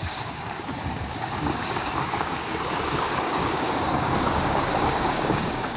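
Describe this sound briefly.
Honda Amaze sedan driving slowly through a shallow, rocky stream: its tyres splash and churn the water over the engine's low running.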